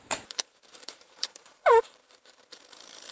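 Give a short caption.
Whittling knife cutting into a wooden blank: a quick run of short, sharp shaving cuts and scrapes, played sped up. Two brief squeaks that fall in pitch come in among the cuts.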